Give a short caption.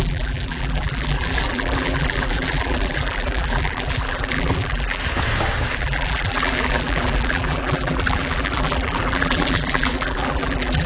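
Steady wind rush on a GoPro action camera's microphone as a mountain bike rolls along dirt singletrack, with tyre noise on the trail and many small clicks and rattles from the bike.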